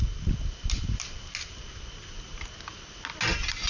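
Cooked crab shell and claws being cracked open by hand: a few sharp snaps spaced apart, then a quick cluster of snaps and a burst of crunching near the end.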